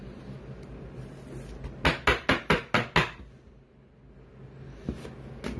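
A clear plastic card holder knocked against a wooden tabletop about seven times in quick succession, tapping the trading card down into the holder. A few faint handling clicks follow near the end.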